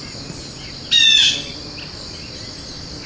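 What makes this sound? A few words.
blue jay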